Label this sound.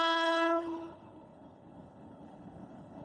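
train horn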